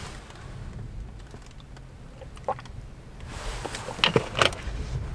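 Sea surf heard as a low rumble from inside a parked car, swelling in the last couple of seconds, with a few short handling clicks and rustles over it.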